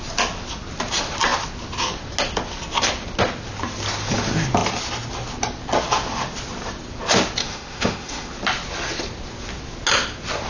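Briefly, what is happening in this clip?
Packaging handled with gloved hands: light rustling with scattered sharp clicks and taps, as a power adapter is taken out of its box.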